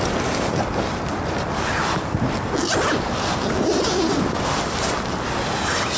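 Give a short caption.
A tent zipper being worked in short pulls.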